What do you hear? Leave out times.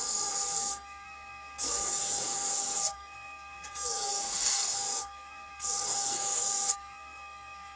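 Edge of a steel damascus cleaver being ground on a benchtop disc sander's spinning 80-grit sanding disc.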